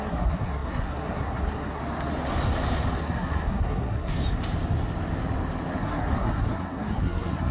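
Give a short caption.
BNSF diesel freight train running by: a steady heavy rumble of locomotives and rolling cars.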